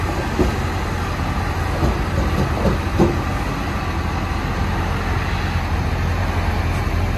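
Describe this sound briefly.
Caterpillar 312E hydraulic excavator's diesel engine running steadily under load as the machine tracks up steel loading ramps onto a trailer.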